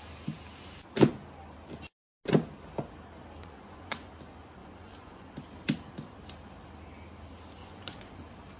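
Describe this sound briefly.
Packaging of a boxed laptop being handled and unpacked: scattered taps and knocks on cardboard, with paper and plastic rustling.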